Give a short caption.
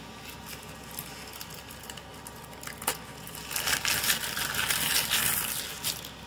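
Cellophane wrapping being torn and peeled off a playing-card box.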